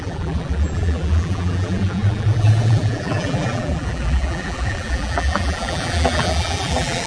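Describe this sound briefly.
An SUV driving slowly past, its engine a steady low hum over the noise of its tyres on the pavement.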